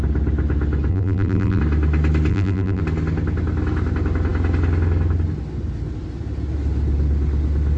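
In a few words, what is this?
truck engine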